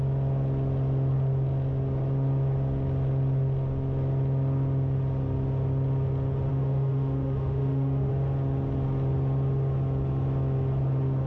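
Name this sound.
aircraft engine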